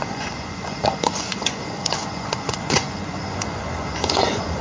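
Scattered small clicks and taps of hand handling, with a sharper click about three seconds in and a couple more just after four seconds.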